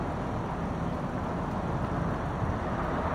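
Steady low rumble of vehicle engines and street noise, getting a little louder near the end.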